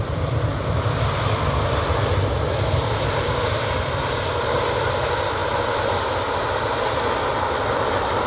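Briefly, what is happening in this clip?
Airbus A350's twin Rolls-Royce Trent XWB jet engines running as it rolls along the runway, a steady roar with a faint whine, growing louder as it comes closer.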